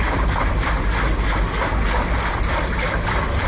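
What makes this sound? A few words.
wind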